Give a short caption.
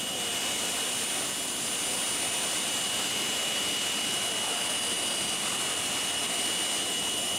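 CNC machine spindle running at high speed with a steady high-pitched whine over an even hiss, its cutter milling through a metal profile.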